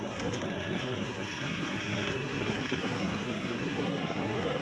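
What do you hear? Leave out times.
Wind rushing over the microphone, mixed with engine and tyre noise from a vehicle moving along at speed.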